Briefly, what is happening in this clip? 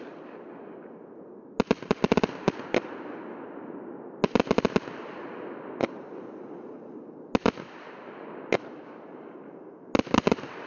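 A 1.2-inch, 186-shot consumer fireworks battery firing.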